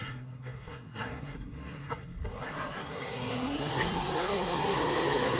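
Castle 1520 1650kv brushless motor in a Traxxas Maxx V2 RC monster truck spinning the wheels up under gentle throttle. The whine starts about halfway through and climbs slowly and steadily in pitch and loudness as the tyres balloon.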